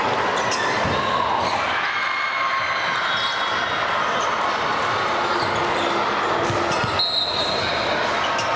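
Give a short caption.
Echoing ambience of a busy volleyball gym: volleyballs being hit and bouncing on hardwood courts, with scattered impacts over a steady murmur of voices in the large hall.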